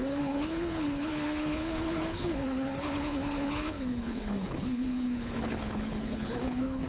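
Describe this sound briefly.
Two-wheel-drive Suzuki rally car's engine at full effort, its revs climbing and dropping again and again through gear changes and lifts.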